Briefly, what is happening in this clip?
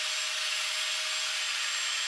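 Angle grinder with a cutting disc slicing through the metal mudguard bracket on a motorcycle's rear frame. It runs continuously, its motor pitch sagging and recovering again and again as the disc is pushed into the cut.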